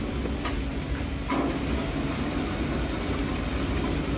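Large commercial planetary mixer running steadily with a low hum as it beats chocolate crunch mixture, with a few light clicks in the first half.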